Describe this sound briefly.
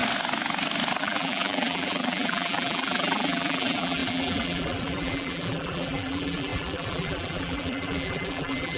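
Helicopter turbine and rotor running up for take-off.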